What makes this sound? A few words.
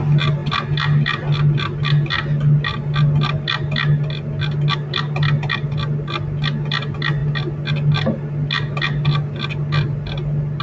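mouse wheel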